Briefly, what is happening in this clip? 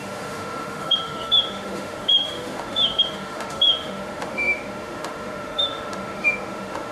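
Antique singing bird box.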